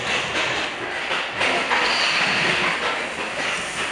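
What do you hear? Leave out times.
Running noise inside a Bombardier MR-90 electric multiple-unit commuter car at speed: a steady rumble and hiss with the wheels clicking over rail joints.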